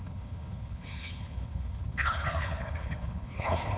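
Wild turkey gobbler gobbling: a rattling call a little under a second long about two seconds in, then a second, shorter burst near the end.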